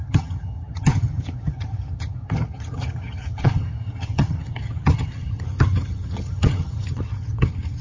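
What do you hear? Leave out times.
A basketball bouncing on a concrete court pad.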